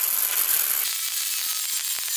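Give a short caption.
MIG (wire-feed) welding on a steel engine-mount bracket.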